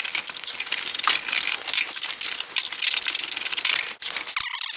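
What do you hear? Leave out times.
Handling noise from fitting a plastic 7-pin trailer connector and its multi-wire cable into a sheet-aluminium box: a steady run of small clicks and rattles.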